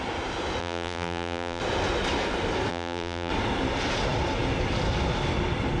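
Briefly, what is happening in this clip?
An electric train passing close by, its wheels running and clattering on the rails in a continuous loud rush, with faint high wheel squeal now and then.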